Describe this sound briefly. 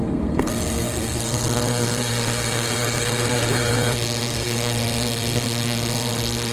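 AC TIG welding arc on aluminum at about 140 amps, a steady electric buzz.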